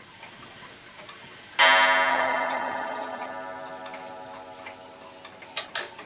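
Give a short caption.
Twin-weight Vienna regulator wall clock striking on its gong: one single strike.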